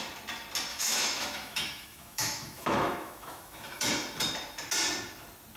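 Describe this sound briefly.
Irregular metal knocks, clinks and short scrapes as the tubular steel frame of a wheelbarrow and its bolts are handled and fitted together by hand.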